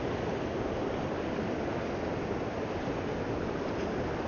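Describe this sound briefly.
Steady rush of a mountain river's current.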